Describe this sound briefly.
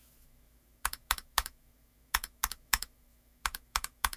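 Typing on a stock Akko MOD007B HE PC keyboard: polycarbonate case, Cream Yellow magnetic Hall-effect switches and dye-sub PBT OEM-profile keycaps.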